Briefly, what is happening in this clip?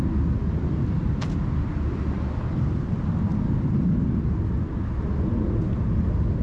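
Street traffic: a steady rumble of cars and tyres on the road beside the sidewalk.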